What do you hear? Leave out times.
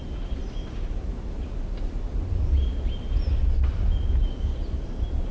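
Outdoor ambience: a steady low rumble with faint, short high bird chirps scattered throughout.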